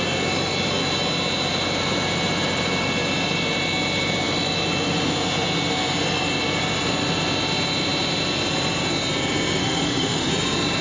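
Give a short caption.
Miele Automatic W 425 front-loading washing machine spinning its drum at high speed.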